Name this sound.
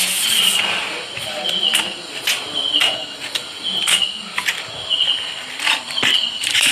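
cloth wiping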